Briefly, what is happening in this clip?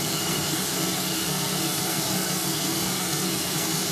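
Shop vac running steadily, a loud even rush of air with a steady hum, pulling suction through a hose to a syringe-tip vacuum seeder.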